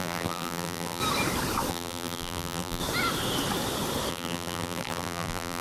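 Steady wash of ocean waves, with faint bird chirps in the first half and a single sharp click about five seconds in.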